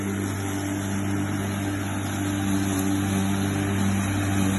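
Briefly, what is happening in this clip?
Corded electric rotary lawn mower running while cutting grass.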